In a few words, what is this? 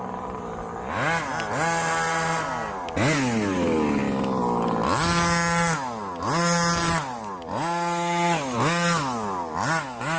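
RC car engine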